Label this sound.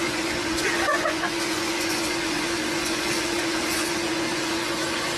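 vacuum cleaner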